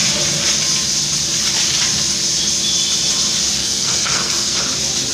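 Steady hiss of lit gas stove burners and water boiling in a steel pot, with a few faint clicks of a spoon stirring in the pot about three and a half seconds in.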